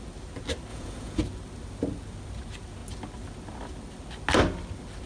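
Kitchen knife cutting shiitake mushroom stems and knocking on a plastic cutting board: three light knocks, then one sharp, loud chop about four and a half seconds in.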